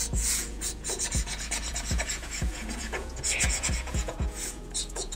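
Black felt-tip marker scratching on paper in short, quick strokes, a few a second, as fur lines are inked. It is faint.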